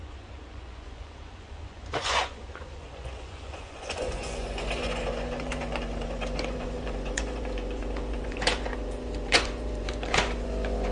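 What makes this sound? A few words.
espresso machine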